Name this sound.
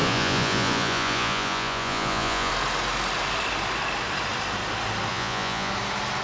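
thunder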